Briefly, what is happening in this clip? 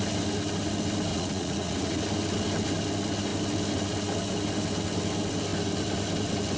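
Myford ML7 lathe driving an insert milling cutter that is milling the hard steel shank of a turning tool, a steady loud cutting noise over the lathe's running whine.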